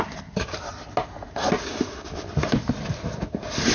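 Hands handling a paper book and its card packaging: a string of soft taps and rustles, then a longer swish near the end, like card sliding against card.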